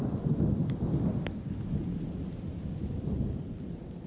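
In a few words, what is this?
thunder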